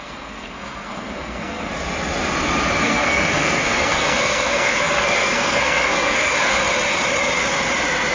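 Electric multiple-unit passenger train approaching and passing at speed. The rumble and rush of wheels on rail build over about three seconds, then hold steady and loud with a high whine as the carriages go by.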